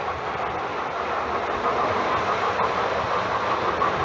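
Postwar Lionel O27 model trains running on three-rail metal track: the steady whir of the electric motor and the rattle of metal wheels on the rails.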